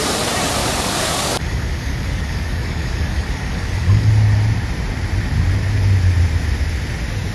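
Steady rush of splashing fountain water, which cuts off abruptly about a second in. A low rumble follows, swelling louder twice.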